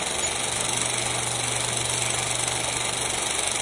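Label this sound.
film noise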